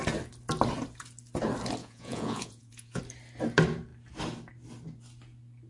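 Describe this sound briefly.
Thick tomato and ground-chicken sauce being stirred with a wooden spoon in a pot: irregular wet squelches and plops as the spoon works through it.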